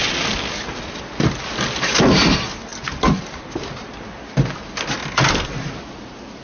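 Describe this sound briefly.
An armload of split firewood dropped into a wooden wood box.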